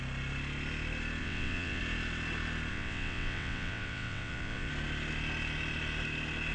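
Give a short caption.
ATV engine running as it is ridden.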